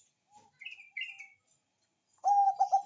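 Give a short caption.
Zebra dove (Bangkok perkutut) singing.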